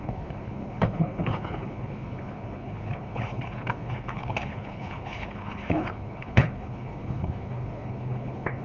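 Scissors cutting through pattern paper, with the sheets rustling and clicking as they are handled; a sharper click about six and a half seconds in.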